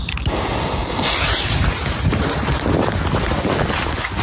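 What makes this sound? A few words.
firework fuse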